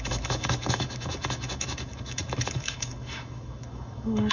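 A coin scratching the foil coating off the circles of a paper scratch-off card, in a rapid, irregular run of short scrapes.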